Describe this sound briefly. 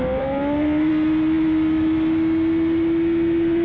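Honda CBR1000RR-R Fireblade inline-four engine at racing speed, heard from onboard the bike. The engine note rises and falls as it accelerates and slows, with several sudden drops in pitch at gear changes.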